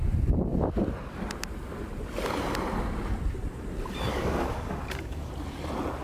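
Wind buffeting the microphone in a heavy, uneven rumble over the wash of small surf breaking on a sandy beach, swelling and easing, with a few faint clicks.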